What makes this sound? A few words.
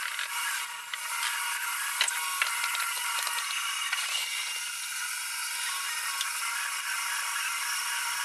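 angle grinder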